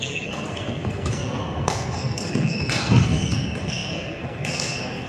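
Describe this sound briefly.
Athletic shoes squeaking again and again on a gym floor as players move during a doubles rally.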